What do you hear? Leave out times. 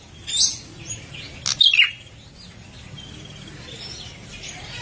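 Male ashy tailorbird calling.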